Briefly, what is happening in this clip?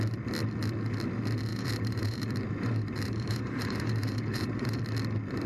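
Steady rumble of wind on the microphone and a knobby mountain-bike tyre rolling on asphalt, heard from a camera mounted on a moving bicycle.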